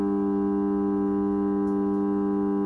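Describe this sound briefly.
Microwave oven transformer on 240 V mains humming steadily, its secondary loop of 35 mm² cable short-circuited through an M8 threaded rod so that the core carries a heavy short-circuit current.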